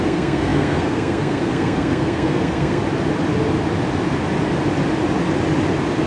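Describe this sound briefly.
Ocean surf breaking on the shore, heard as a steady, even rushing noise.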